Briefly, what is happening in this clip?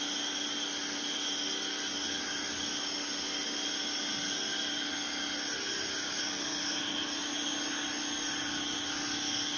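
Electric pressure washer running steadily, with the hiss of its water jet spraying over the car's engine on a lower-pressure setting.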